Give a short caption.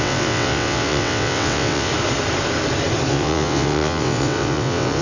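Steady cabin roar inside a Boeing 737-700 jetliner in flight, descending on approach: engine and airflow noise at an even level, with a faint steady hum running through it.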